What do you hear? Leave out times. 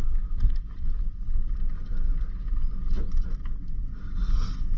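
Downhill mountain bike running fast over a dry, rocky dirt trail: tyres rumbling low and steady on the dirt, with frequent small knocks and rattles from the bike over rocks and roots.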